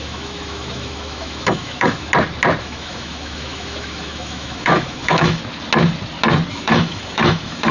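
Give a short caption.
Hammer driving nails into wooden boards: scattered blows and short groups of strikes.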